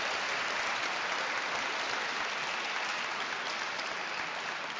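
A large audience applauding loudly, the clapping easing off slowly toward the end.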